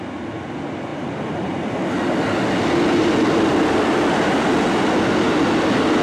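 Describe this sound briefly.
Class 150 Sprinter diesel multiple unit approaching and passing through the station.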